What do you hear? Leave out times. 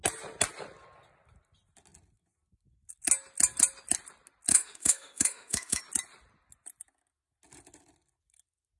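A string of gunshots from a shooter working through shotgun, rifle and revolver.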